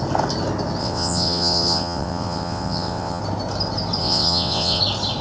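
Birds chirping in a wildlife video playing through a tablet's small speaker: a falling chirp with a few short ones about half a second in, then a fast run of chirps past the middle.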